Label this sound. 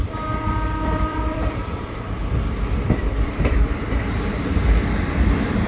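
train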